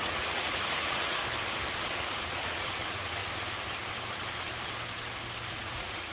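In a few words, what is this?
rain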